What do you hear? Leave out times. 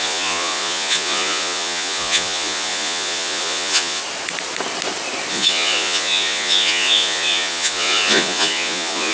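Screwdriver working the screws of a metal two-piece hose clamp: scattered sharp clicks, some in quick little clusters, over faint outdoor background hiss. The screws are being tightened about as tight as they will go.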